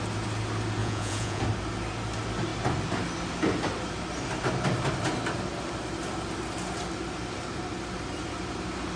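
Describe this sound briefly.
Sharp knocks and clinks, like hard dishes or utensils being handled, over a steady low hum.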